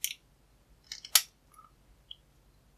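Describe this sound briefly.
Small, sharp metallic clicks and ticks at irregular intervals as the brass core of a padlock and its tight retaining clip are worked at by hand to get the clip off.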